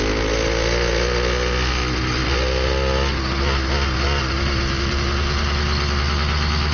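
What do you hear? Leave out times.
80cc two-stroke motorized bicycle engine running under way, its pitch rising in several long climbs as the throttle is opened and falling back, over a steady low drone. Its carburetor has been richened one step to cure a lean mixture.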